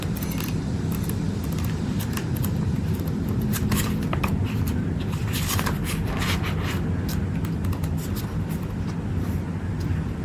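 Pages of a paper planner being flipped through by hand: light papery flicks and ticks, thickest in the middle, over a low steady hum.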